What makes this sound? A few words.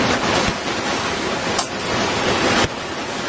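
wind noise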